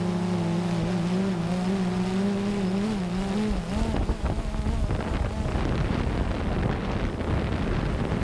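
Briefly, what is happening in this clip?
Quadcopter drone propellers whining, with several wavering pitches, while the drone descends.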